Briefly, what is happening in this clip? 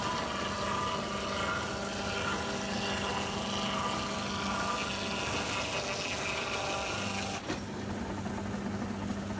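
Electric log-rounding machine running, its rotary cutter head shaving bark and wood from a pole as it is fed through: a steady motor hum with whining tones and the rasp of cutting.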